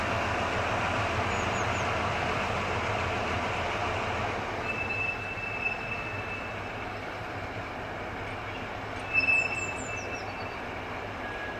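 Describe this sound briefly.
DR class 118 diesel-hydraulic locomotive with two engines, running under power as it shunts a train of timber wagons away, its engine sound fading steadily as it recedes.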